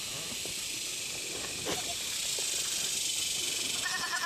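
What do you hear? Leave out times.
Goats bleating.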